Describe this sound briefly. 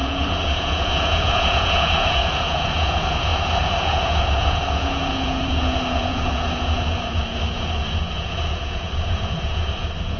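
Motorcycle engine running at road speed under heavy wind rush on the microphone, its note slowly falling and rising as speed changes.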